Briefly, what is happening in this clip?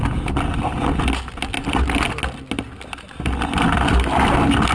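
Mountain bike riding down a rough, rocky trail: tyres crunching and clattering over loose stones and the bike rattling, in a dense run of knocks.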